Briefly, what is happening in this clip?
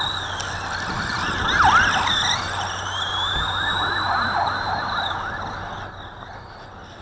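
Dromida DB4.18 1/18-scale electric RC buggy driving on dirt and gravel: a weird high-pitched squeal that rises and falls with the throttle, over gravel crunching under the tyres.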